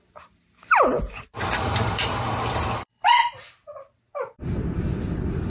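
A dog giving a quick falling whine about half a second in and a short, loud high yelp about halfway through, between stretches of steady background noise.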